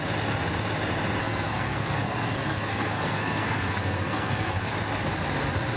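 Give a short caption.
Farm tractor's diesel engine running hard under full load as it pulls a weight-transfer sled, a loud steady drone.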